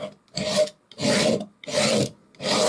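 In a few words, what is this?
palette knife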